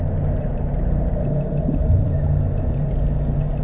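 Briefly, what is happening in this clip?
Ambient drone soundtrack of a video artwork: a steady low rumble with several held tones layered over it, slowly swelling and easing.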